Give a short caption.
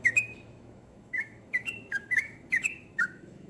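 Caged yellow-vented bulbul (trucuk) singing in the rapid 'ropel' style.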